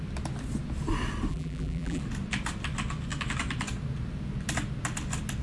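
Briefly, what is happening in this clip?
Typing on a computer keyboard: a few scattered key clicks.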